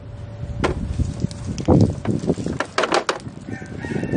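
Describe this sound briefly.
A plastic Bruder toy street sweeper being handled and wiped with a cloth.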